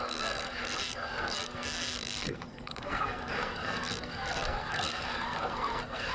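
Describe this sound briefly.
Fishing reel working against a hooked fish: a continuous fast ratcheting of the reel's gears and clicker as the line is brought in.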